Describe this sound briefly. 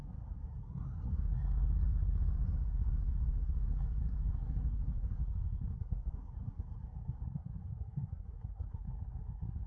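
Indian Chieftain Dark Horse V-twin motorcycle engine running under way.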